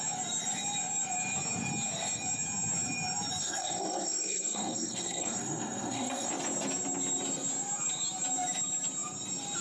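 Rhaetian Railway flat wagons rolling slowly past, their wheels squealing in several thin steady tones that come and go over a rolling rumble, with scattered clicks and knocks.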